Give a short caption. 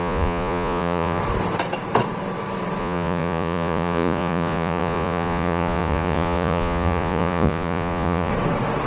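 Pot of fish soup at a rolling boil: a steady rushing, bubbling hiss.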